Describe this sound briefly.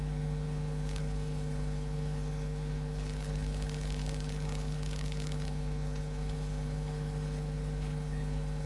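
Steady electrical mains hum: one low tone with several higher overtones stacked above it, holding at an even level throughout.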